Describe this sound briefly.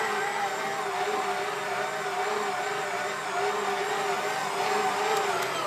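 Karaca Mastermaid Chef Pro 1750 W stand mixer running with its dough hook kneading mantı dough: a steady motor whine whose pitch wobbles in a regular rhythm.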